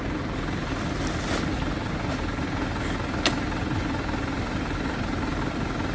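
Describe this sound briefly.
Mitsubishi Canter HDL 136 PS diesel truck engine idling steadily, with a few heavy thuds as oil palm fruit bunches land in its cargo bed.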